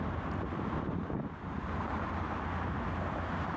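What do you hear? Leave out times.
Steady rumble of distant vehicles with a faint low hum, and wind on the microphone.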